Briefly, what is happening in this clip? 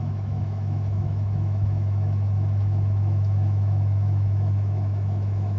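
Maytag Heritage top-load washing machine in its spin cycle, with wet towels pinned to the basket wall.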